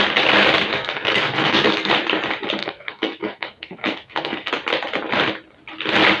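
Plastic crisp packet (a bag of Lay's barbecue crisps) crinkling and crackling as it is handled and turned over, in a dense run of small crackles with short pauses about three and six seconds in.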